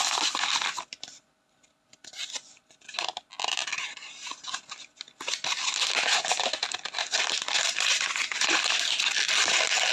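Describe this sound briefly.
Plastic snack wrappers crinkling and tearing as they are opened and handled by hand, in several bursts of crackling with quiet pauses between.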